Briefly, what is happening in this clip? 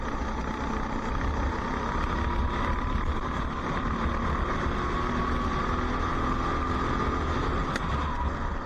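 Go-kart engine running hard at racing speed, heard from onboard, its pitch rising and falling with the throttle over a heavy low rumble.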